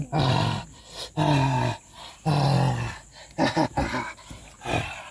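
A man making growling, roaring animal-like cries in a string of short bursts, voicing a wild creature attacking.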